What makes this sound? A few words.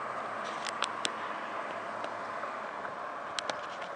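bicycle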